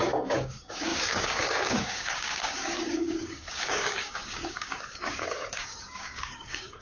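A Usha Janome Dream Maker 120 sewing machine finishes a line of stitching and stops within the first second. After that comes the rustle of cloth and its paper backing as the sewn fabric is drawn out and handled.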